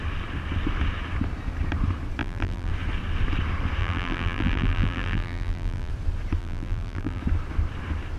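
A bicycle rolls along a tarmac path with wind rumbling steadily on the microphone. Scattered light ticks run through it, and a higher hiss comes and goes in three stretches.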